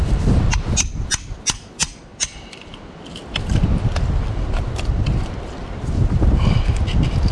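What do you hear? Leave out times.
Steel oyster hammer knocking against oyster shells.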